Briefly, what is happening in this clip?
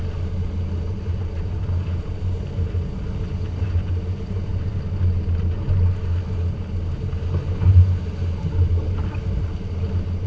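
Volvo Penta D4-225 diesel inboard running steadily while the boat trolls, a low, even drone with a steady higher hum above it and the rush of water and wind over the top.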